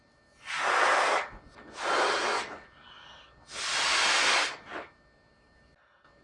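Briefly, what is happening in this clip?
Balloons being blown up by mouth.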